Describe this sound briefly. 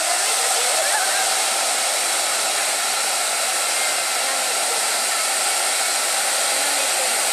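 Hand-held tube firework (tezutsu hanabi) spraying a fountain of sparks.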